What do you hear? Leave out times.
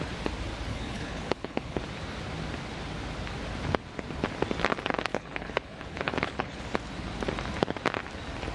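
Steady rain falling, an even hiss.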